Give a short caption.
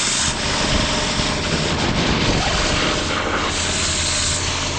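Pressure-washer lance blasting a high-pressure water jet onto block paving, a steady hiss of spray as it strips moss and weeds from the joints, with a low steady drone of the machine underneath.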